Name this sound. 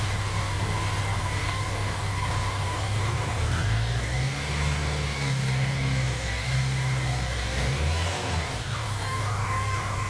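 motorcycle engine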